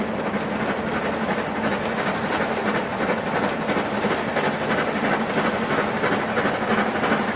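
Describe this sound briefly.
GWR 42xx class 2-8-0 tank steam locomotive hauling a train of coaches.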